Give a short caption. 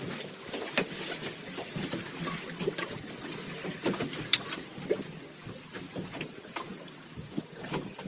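Sea water lapping and slapping against the hull of a small boat, with wind on the microphone and scattered sharp knocks and clicks.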